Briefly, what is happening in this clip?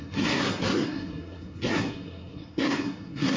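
Drum strokes in a slow march rhythm.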